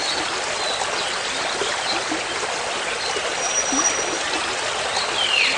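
Steady rush of running water like a stream, with birds chirping faintly over it and a few sharper falling bird calls near the end.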